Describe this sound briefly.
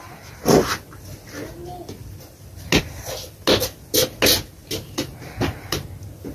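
Hands working bread dough: irregular sharp taps, pats and soft knocks as dough is pulled from a plastic bowl, shaped, and dough balls are set down on a wooden board.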